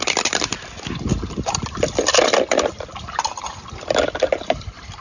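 Water splashing and sloshing as a hand lifts a clear plastic capsule out of a small tub of water and handles a die-cast toy car in a bowl of water, with many short clicks and knocks of plastic and metal.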